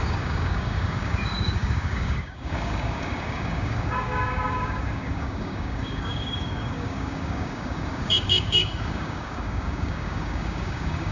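Busy city road traffic: motorbikes, scooters and cars running past. A horn sounds about four seconds in, and three quick high-pitched horn toots come about eight and a half seconds in.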